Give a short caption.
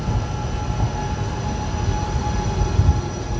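Electric passenger train at a station platform: a low rumble under a steady high whine.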